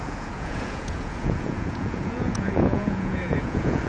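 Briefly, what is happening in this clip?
Steady road noise of a moving vehicle.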